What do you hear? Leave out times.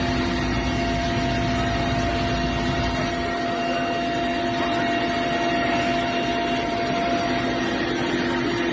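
Helicopter in flight heard from inside the cabin: a steady engine and rotor drone with several constant tones over a rushing noise.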